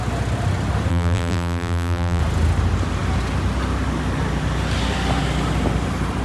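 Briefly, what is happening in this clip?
Road traffic on a city street.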